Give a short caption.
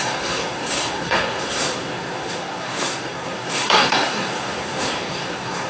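Wine glasses handled while white wine is sipped: quiet sips and a few light clicks and knocks of glass.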